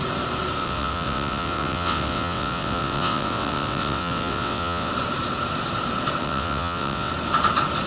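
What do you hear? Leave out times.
Interior noise of a Kagoshima City streetcar under way.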